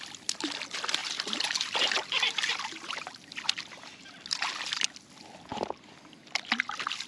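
Hooked speckled trout thrashing and splashing at the water's surface as it is brought to hand, in irregular splashes that are busiest in the first few seconds.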